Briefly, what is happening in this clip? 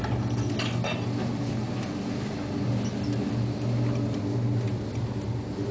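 A ship's engines droning steadily, with wind and heavy seas breaking over the bow in a storm.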